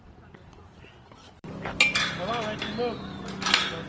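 Sharp metallic clinks and rattling from a chain-link backstop fence, starting about halfway through, with children's voices faintly behind.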